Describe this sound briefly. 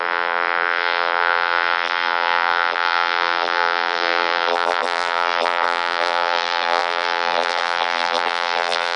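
Jet airliner passing as it lands.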